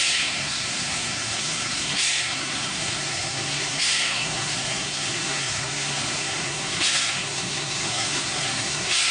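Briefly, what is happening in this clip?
Narrow-gauge steam locomotive standing with steam up: a steady mechanical hum.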